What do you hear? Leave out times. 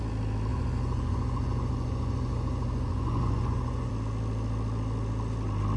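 Diesel engines of a JCB 3DX backhoe loader and a Sonalika 740 DI tractor idling steadily close by.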